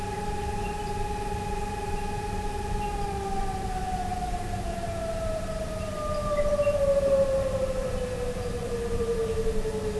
Test of sirens and karma, Smíchov
Favourite sound of test of siren, crackling of gas stove called karma and fidley in still very cold noon in February.